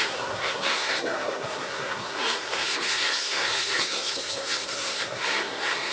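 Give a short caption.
Pet grooming blower blowing a steady rush of air through its hose to dry a cat's coat, rising and falling in loudness.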